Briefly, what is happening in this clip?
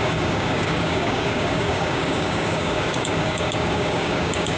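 Scattered sharp clicks, some in quick pairs, from operating a computer, over a faint steady hum.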